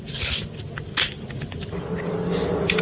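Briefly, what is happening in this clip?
Intermittent scraping, rubbing and sharp clicks of hand work on a small wooden block: a metal bolt being fitted into the wood, a hand tool drawn along it, and pieces being handled and set down on the bench.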